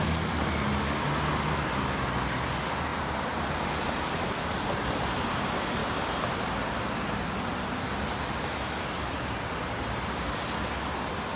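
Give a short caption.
City street traffic.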